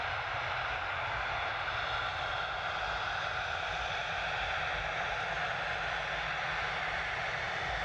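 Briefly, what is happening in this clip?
Gulfstream V business jet's two Rolls-Royce BR710 turbofans running steadily as the jet taxis. The engine noise holds at an even level throughout.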